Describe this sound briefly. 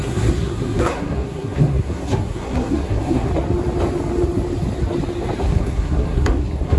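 JR 185 series electric train pulling out of the station and rolling past at close range: a steady low rumble and a steady hum, with wheels clicking over the rails now and then.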